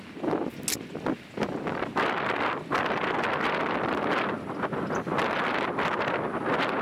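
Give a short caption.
Wind buffeting the microphone of a phone held out from a moving vehicle, over the rumble of the ride.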